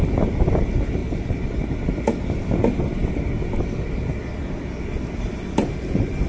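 Steady low rumble aboard a small fishing boat at sea, with two sharp knocks, one a little over one and a half seconds in and one near the end.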